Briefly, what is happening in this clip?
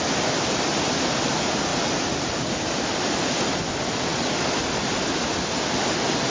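Waterfall cascading over rocks: a steady, loud rush of falling and splashing water.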